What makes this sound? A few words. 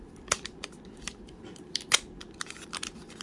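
card pack wrapper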